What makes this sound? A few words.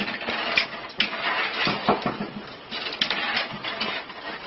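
knocks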